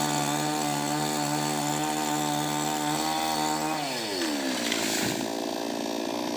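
Two-stroke chainsaw running at high revs, then dropping back to idle about four seconds in.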